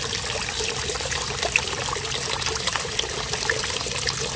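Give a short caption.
Small pond fountain: water from a submersible pond pump's spout falling and splashing steadily onto the pond surface, a continuous trickling patter of droplets with a faint steady hum underneath.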